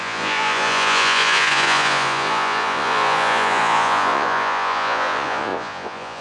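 A car driving past on the street: tyre and engine noise swelling to a peak and then fading away.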